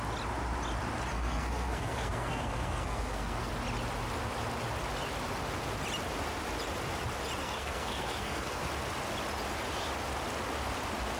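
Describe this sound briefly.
Ak-Buura river water rushing steadily.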